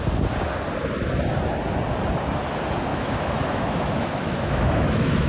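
Ocean surf breaking and washing up a sandy beach, a steady rushing wash, with wind buffeting the microphone in low rumbling gusts.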